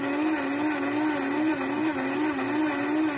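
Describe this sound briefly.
Blendtec blender blending kava powder in water on a Medium High cycle, its motor running with a regular waver in pitch.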